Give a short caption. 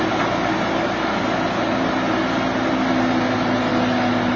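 Caterpillar 312B excavator's diesel engine running steadily while the machine digs.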